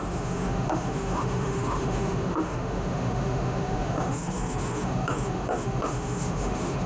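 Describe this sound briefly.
Pen writing on the aluminium surface of a LEAD interactive whiteboard: repeated bursts of short, scratchy strokes and light taps of the pen tip as letters are written.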